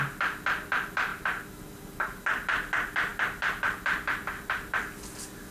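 Quick, regular light ticks or taps, about four a second, with a short break near the two-second mark, over a faint steady hum.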